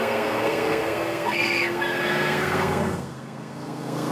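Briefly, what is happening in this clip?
V8 engine of a swapped 1960 Ford F250 crew cab accelerating.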